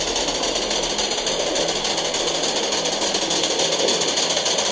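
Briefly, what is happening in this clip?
Coal-fired 3.5-inch gauge LBSC Juliet live steam locomotive running under steam, its exhaust beating in a rapid, steady rhythm.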